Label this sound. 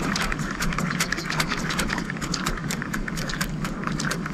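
clicks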